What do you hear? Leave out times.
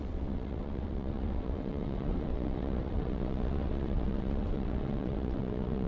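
Twin-turbo V8 of a Brabus 800 heard from inside the cabin while driving hard on the motorway.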